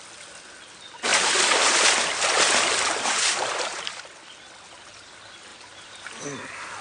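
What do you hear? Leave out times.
Shallow pool of cold spring water being splashed by hand, in several separate bursts of splashing.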